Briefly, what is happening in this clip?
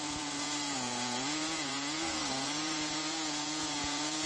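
Gas chainsaw ripping a log lengthwise along the grain.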